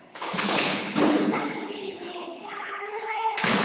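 Qawwali performance: held sung notes carried between two loud sudden bursts, one about a third of a second in and another just before the end, with hand-clapping.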